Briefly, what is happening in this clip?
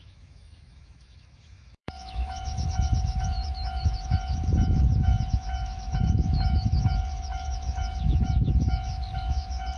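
A JR Shikoku 8000 series limited-express electric train rushes past over a level crossing while the crossing bell dings steadily.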